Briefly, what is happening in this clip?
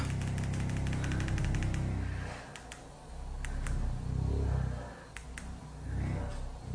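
The massage motors of an adjustable bed base switching on and vibrating with a low hum that swells and eases in waves.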